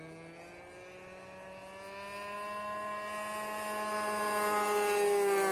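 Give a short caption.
Radio-controlled Ultimate aerobatic biplane flying by, its motor and propeller making a steady pitched drone.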